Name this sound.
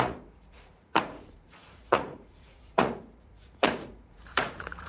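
mallet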